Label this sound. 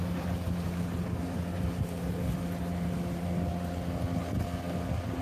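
boat engine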